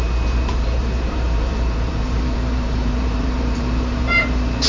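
Shonan Monorail suspended, rubber-tyred monorail car, heard from the driver's cab: a steady low rumble of the running train. A steady hum comes in about two seconds in, and a short hiss sounds near the end.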